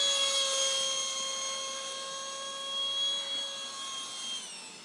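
Electric ducted-fan RC jet with a 70mm fan driven by a brushless motor, whining loudly at high throttle as it flies past. The pitch finishes climbing right at the start, holds steady, then dips slightly near the end.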